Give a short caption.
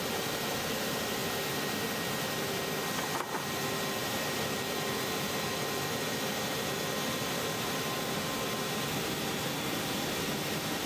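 Turbine of an AH-64D Apache Longbow running steadily: a loud rushing whine with several fixed high-pitched tones.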